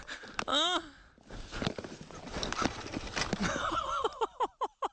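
A fallen KTM 250 XC-W two-stroke dirt bike being wrestled about in dry leaf litter, the rider grunting with effort. Near the end the engine gives a few sharp, irregular pops as it tries to bump start.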